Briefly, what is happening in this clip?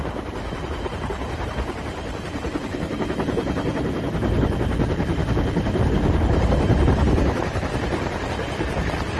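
Helicopter in flight, heard from on board: the rotor's rapid chop and the engine run steadily.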